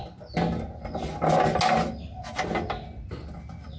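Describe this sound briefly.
Metal tool box and hand tools being handled: irregular clusters of clanks and clinks as tools knock against each other and the box, with short pauses between.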